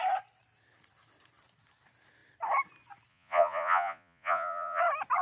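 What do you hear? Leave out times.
Hounds baying on a rabbit's trail.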